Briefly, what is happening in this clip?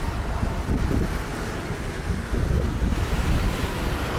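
Wind buffeting the microphone in uneven low gusts.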